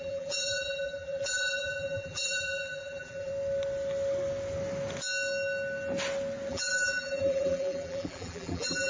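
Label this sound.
bell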